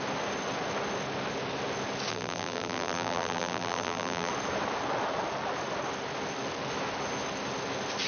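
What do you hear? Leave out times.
Sea-Doo Spark's three-cylinder Rotax 900 HO ACE engine and jet pump running at a steady, unchanging pitch at racing speed, with wind on the microphone and rushing water.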